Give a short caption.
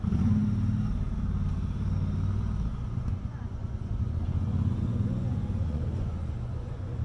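Busy street ambience: a steady low rumble of traffic.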